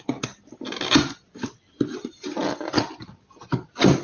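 Cardboard box being handled and its inner tray slid out: an irregular run of short scrapes and taps, the sharpest about a second in.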